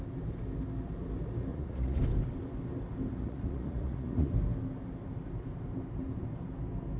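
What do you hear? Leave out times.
Car cabin noise: engine and tyre rumble as the car pulls away and drives on.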